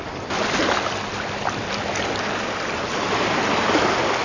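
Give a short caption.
Small surf waves washing up onto a sandy beach, with wind on the microphone.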